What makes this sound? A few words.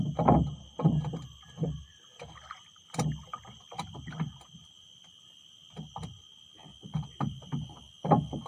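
boat hull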